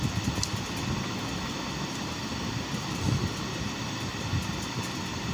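Steady mechanical drone with a rough low rumble, broken by a few faint light clicks.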